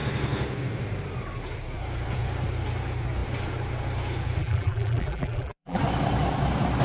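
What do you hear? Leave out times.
A passenger train rolls past with a low rumble. After two abrupt cuts, a diesel engine idles with a loud, steady low hum, heard from inside a railway passenger carriage.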